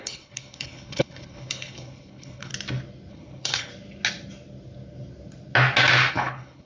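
Kitchen handling sounds as ingredients go into a plastic blender jug. There is a run of light clicks and taps, then a louder clatter about five and a half seconds in, over a faint steady hum.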